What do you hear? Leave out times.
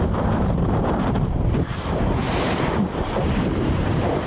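Freefall wind rushing loudly over a skydiver's helmet-mounted camera microphone.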